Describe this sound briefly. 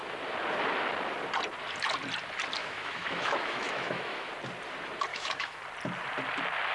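Sea water washing against a rocky shore, swelling and falling back.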